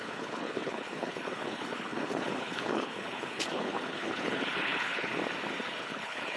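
Airbus A320's IAE V2500 turbofan engines running as the jet rolls along the runway: a steady rushing engine noise that slowly fades, with a faint high whine coming in after the middle.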